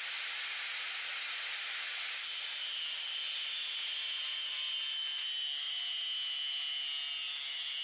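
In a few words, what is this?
angle grinder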